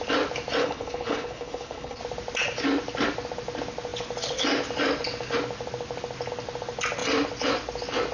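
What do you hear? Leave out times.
Ice being crunched and chewed in the mouth, with a spoon clinking against a bowl between bites: many short, irregular crunches.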